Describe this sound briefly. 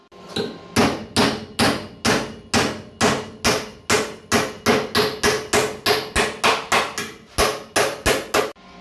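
An electric drill running briefly.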